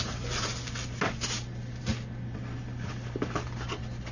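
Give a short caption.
Hands unsealing a Tier One baseball card box and handling its packs and cards: scattered clicks and taps of cardboard and plastic with bursts of rustling and crinkling.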